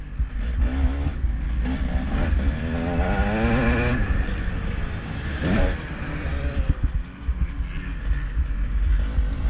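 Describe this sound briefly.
Motocross bike engine heard on board, revving hard with the pitch repeatedly climbing and dropping as the throttle opens and closes, easing off briefly a couple of times. A steady low rumble of wind on the microphone runs underneath.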